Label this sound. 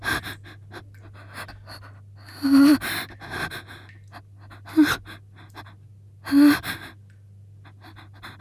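gasping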